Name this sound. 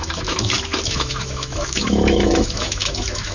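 pig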